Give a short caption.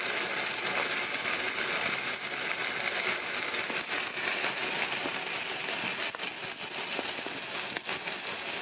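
Onions, green chillies and tomatoes sizzling steadily as they fry in an aluminium kadai.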